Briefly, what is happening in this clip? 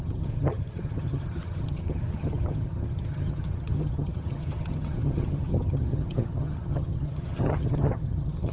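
Wind buffeting the microphone of a handlebar-mounted camera on a moving bicycle, a steady low rumble along with tyre noise on asphalt, broken by a few short knocks.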